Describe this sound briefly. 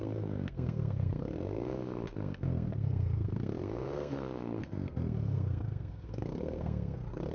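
TVS Apache RTR 160 2V's single-cylinder engine through a loud aftermarket Akrapovic-style exhaust, revved again and again.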